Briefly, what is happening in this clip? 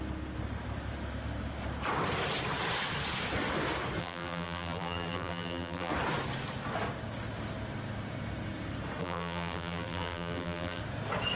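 Samsung hydraulic excavator demolishing a brick building's roof and wall: its diesel engine drones steadily under repeated cracks, crunches and crashes of breaking roof structure and falling debris.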